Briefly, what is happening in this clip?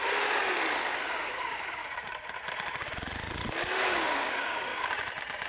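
A Parkside Performance PPBH 1600 A1 25-joule corded SDS-Max hammer drill in chisel mode, hammering a chisel bit into a concrete paving stone in long bursts.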